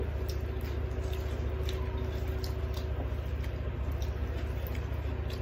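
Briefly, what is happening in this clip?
Wet squishing and small clicks of rice and curry being mixed by hand on steel plates, and chewing, over a steady low hum.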